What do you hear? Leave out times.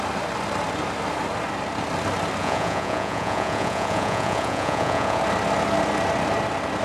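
Lockheed C-130H Hercules's four Allison T56 turboprop engines running at taxi power, propellers turning.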